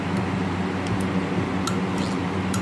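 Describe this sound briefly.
A metal stirrer clinking and scraping in a glass measuring cup as glitter is mixed into hot liquid soft plastic (plastisol), over a steady low hum.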